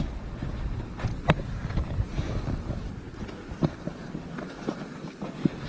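Wind buffeting the microphone as a low rumble, with scattered scuffs and clicks from people walking on the path.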